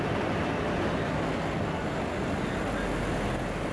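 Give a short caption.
A fire engine's diesel engine running steadily at idle, mixed with street noise.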